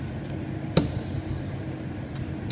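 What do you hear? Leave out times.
Sticky dust-removal roller worked back and forth over a glass pane.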